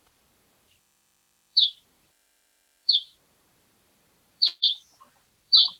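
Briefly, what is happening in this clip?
A bird chirping.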